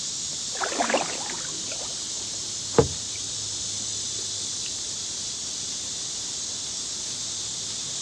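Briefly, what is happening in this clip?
A kayak paddle knocks against the hull now and then.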